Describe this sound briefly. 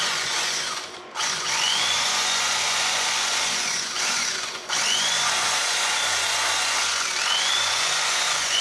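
Corded electric carving knife cutting through a gun case's foam insert.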